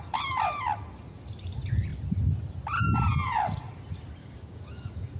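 Sarus cranes calling with loud trumpeting notes that fall in pitch: a quick run of three near the start, then one louder, longer note about two and a half seconds in.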